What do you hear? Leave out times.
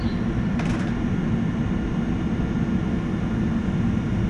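Tobu 100 series Spacia electric express train standing at the platform, its onboard equipment giving a steady hum with a low drone.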